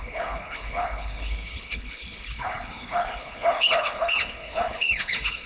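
Crows cawing over and over, short harsh calls about every half second. From about three and a half seconds in, another bird adds a few loud, sharp whistled notes that drop in pitch.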